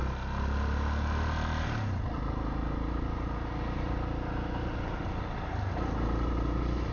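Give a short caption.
Yamaha Serow trail bike's single-cylinder four-stroke engine running as the bike is ridden over an unpaved road.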